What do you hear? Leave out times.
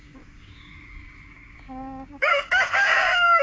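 Backyard hens clucking: many short calls that bend up and down in pitch.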